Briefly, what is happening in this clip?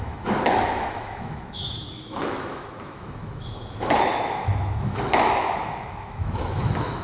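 Squash rally.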